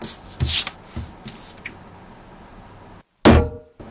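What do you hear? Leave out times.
Metal hollow leather punch hammered through a suede cutout.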